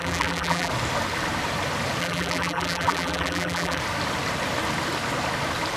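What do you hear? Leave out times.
Steady, even rushing of running water, like a stream, unchanging throughout.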